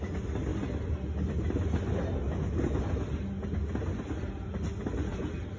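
Freight train of tank cars rolling past close by: a loud, steady rumble of steel wheels on the rails.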